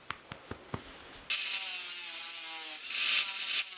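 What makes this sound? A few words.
rubbing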